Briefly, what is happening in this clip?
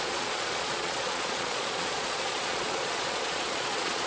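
Steady rush of churning wake and propeller wash behind a 1998 Sea Ray 330 Sundancer running under power, with a faint engine drone underneath.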